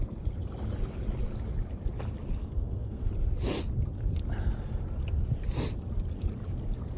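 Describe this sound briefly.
Wind buffeting the microphone: a steady low rumble that rises and falls.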